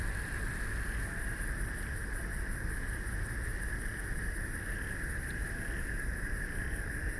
北投區關渡里, Taipei City - Environmental sounds
Frogs sound, Traffic Sound, Environmental Noise, Bicycle Sound, Pedestrians walking and running through people
Binaural recordings
Sony PCM D100+ Soundman OKM II SoundMap20140318-6)